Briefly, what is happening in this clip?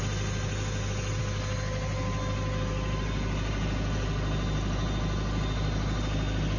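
Yanmar diesel engine of an Ingersoll Rand P185WIR 185 cfm skid-mounted air compressor running steadily.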